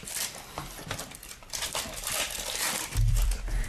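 Hockey card pack wrappers crinkling and tearing as packs are opened and cards shuffled by hand, in a string of short rustles. About three seconds in, a low thump from a hand handling cards close to the microphone.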